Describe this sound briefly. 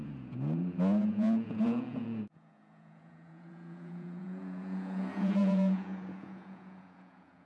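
A 2008 BMW E90's N52 inline-six, running through a custom X-pipe, mid-pipe and quad-tip exhaust with a Magnaflow muffler, revved repeatedly at the tailpipes, its pitch rising and falling with several sharp cracks.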